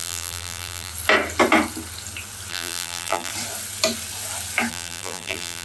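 Washed red and yellow lentils sizzling faintly in hot oil while a wooden spatula stirs them, scraping and tapping against the pot. Two sharp knocks a little over half a second in are the loudest sounds, followed by lighter taps every second or so.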